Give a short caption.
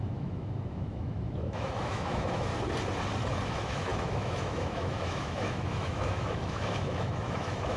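Steady low rumble and hiss of an indoor pool hall.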